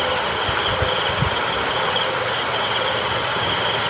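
Insects chirring steadily at a high pitch in a pulsing trill, with faint rustling as copper wire ends are twisted together by hand.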